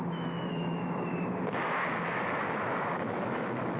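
An aircraft engine drones under a high whistle that falls slightly in pitch; about one and a half seconds in, an explosion breaks in and carries on as a steady, dense rumble of blasts.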